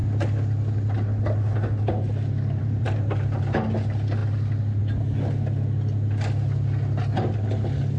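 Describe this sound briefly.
A fishing boat's machinery running with a steady low drone, under frequent irregular clicks and clatter of Tanner crab shells and legs knocking together and against the stainless-steel sorting table as the crabs are handled and gauged.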